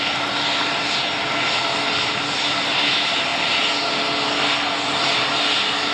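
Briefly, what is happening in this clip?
The Embraer KC-390's twin IAE V2500 turbofan engines running at taxi power.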